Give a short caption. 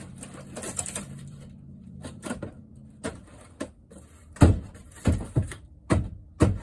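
Thin wood wall paneling and trim in a motorhome being pried off and broken by hand: irregular cracking, snapping and splintering with scraping between, and several sharp knocks.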